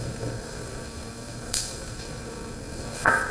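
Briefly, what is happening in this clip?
Fresh asparagus spears snapped by hand and cut with a knife on a wooden chopping board.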